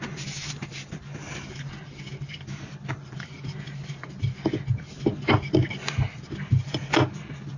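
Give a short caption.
Intermittent light clicks and knocks of things being handled, over a low steady hum.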